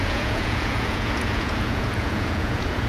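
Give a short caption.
Steady wind buffeting on the microphone over a continuous low rumble and hiss of harbour ambience.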